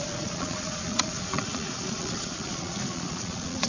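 Steady low background rumble with a faint held tone, broken by a few sharp clicks, one about a second in and another near the end.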